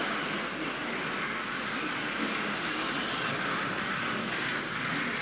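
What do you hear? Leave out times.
Kyosho Mini-Z 1/28 RC cars running on a carpet track: a steady high whine and hiss of their small electric motors, gears and tyres.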